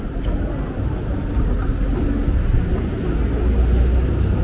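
Steady city street noise, mostly a low rumble of passing traffic.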